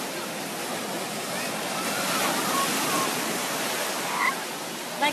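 Ocean surf washing on a beach: a steady rushing noise, with faint voices in the background and a short burst of a voice near the end.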